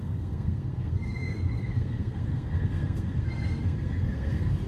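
Electric commuter train running, heard from inside the front car: a steady low rumble of wheels on rail, with a thin high-pitched wheel squeal that starts about a second in, wavers in pitch, and fades near the end.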